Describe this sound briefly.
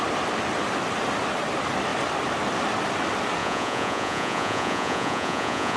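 Shallow mountain stream rushing over rocks: a steady, even rush of water.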